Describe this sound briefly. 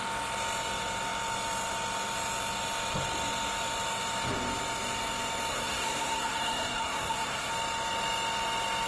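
Reading & Northern 425, a 4-6-2 Pacific steam locomotive, standing with its machinery giving a steady high whine over a hum, with a few light knocks.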